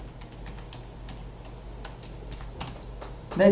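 A quick run of keystrokes on a computer keyboard, typing numbers into a calculator, with a brief word of speech near the end.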